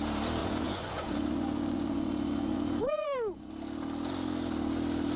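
Bajaj Pulsar 220's single-cylinder engine running on a rough dirt track, its note changing as the throttle opens and closes. About two and a half seconds in, the rider lets out a short rising-and-falling whoop.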